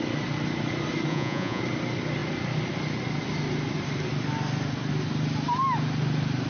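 A steady low engine hum, with one short rising-and-falling squeak about five and a half seconds in.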